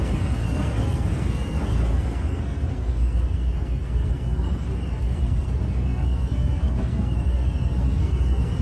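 Open-air tourist rail cart running along the track, its engine and wheels on the rails making a steady low running noise.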